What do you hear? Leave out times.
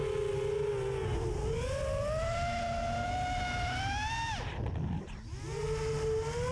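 FPV quadcopter's electric motors and propellers whining, recorded onboard. The pitch rises and falls constantly with the throttle and cuts out briefly several times, over a steady low rumble.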